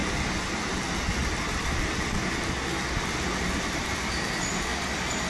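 Several battery-powered toy trains running on plastic track, their small motors and wheels making a steady whir.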